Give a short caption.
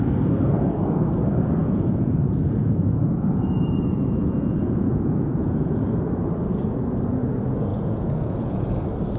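Learjet 45's twin Honeywell TFE731 turbofans.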